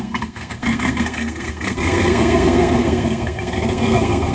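Lowered Chevrolet Silverado pickup's engine running at idle, a steady low rumble, uneven and ticking for the first couple of seconds, then steadier and a little louder.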